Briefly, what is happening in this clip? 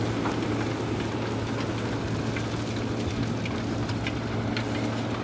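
Case IH tractor engines working steadily under load as they pull reversible ploughs through heavy soil, a continuous drone, with wind buffeting the microphone.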